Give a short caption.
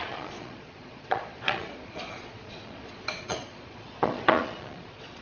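Spoons and chopsticks clinking against ceramic rice bowls during a meal: a series of short, scattered clinks.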